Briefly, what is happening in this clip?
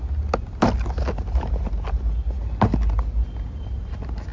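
Sharp clicks and taps from hands handling a cardboard earbuds box, about eight scattered through, over a low steady hum.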